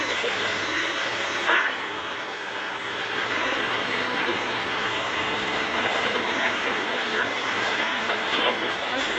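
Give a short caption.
Steady road-traffic noise.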